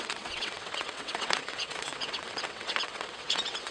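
African wild dogs feeding on an impala carcass: scattered sharp clicks from tearing and chewing, with short high chirps now and then, a brief cluster of them about three and a half seconds in.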